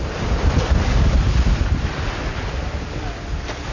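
Rough sea breaking and washing over a sailboat's deck, with heavy wind rumble buffeting the microphone.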